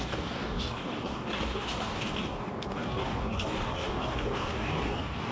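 Shallow river water running steadily, with a few brief splashes from a hooked salmon thrashing at the surface.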